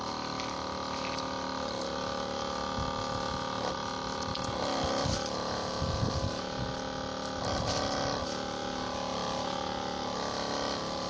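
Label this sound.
sprayer pump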